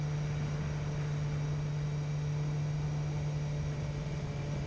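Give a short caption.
Motorcycle engine running at a steady cruise under wind and road noise.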